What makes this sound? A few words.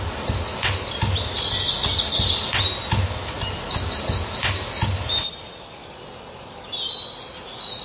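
mortar and pestle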